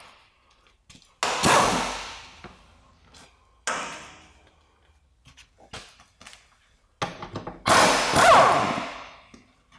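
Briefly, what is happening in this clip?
Plastic engine undertray (belly pan) and its clips being pried loose and pulled off a car.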